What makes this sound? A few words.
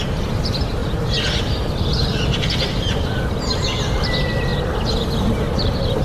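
bird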